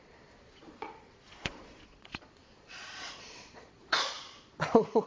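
Two light knocks, then breathy huffs and a short vocal sound near the end.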